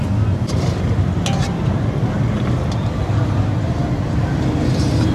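Metal ladle scraping and knocking against a heavy iron kadhai as boiling jaggery and peanuts are stirred, with a few sharp clicks over a steady low rumble.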